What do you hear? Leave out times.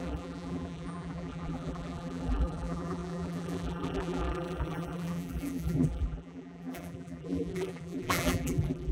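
Diesel engine of a JCB telehandler running while its boom holds a heavy glass panel on straps.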